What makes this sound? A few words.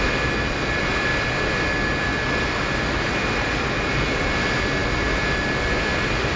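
jet engine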